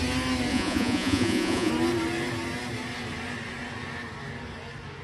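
Racing snowmobiles at full throttle off the start of a hill drag. The engine note holds high and wavers, then fades over the last few seconds as the sleds pull away up the hill.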